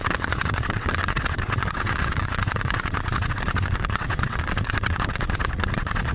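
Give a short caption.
Electric motor and pusher propeller of an E-flite Opterra 2 m RC flying wing taxiing on asphalt: a loud, steady rushing noise with a thin high whine.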